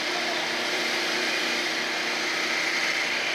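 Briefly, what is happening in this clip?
CNC wood lathe turning two wooden spindles at once, its cutters shaving the spinning wood in a steady, even noise with a constant hum underneath.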